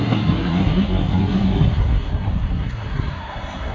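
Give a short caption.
Road traffic.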